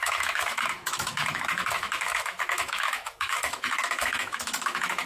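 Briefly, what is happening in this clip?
Typing on an Epomaker Skyloong SK61 60% mechanical keyboard: a few separate key clicks.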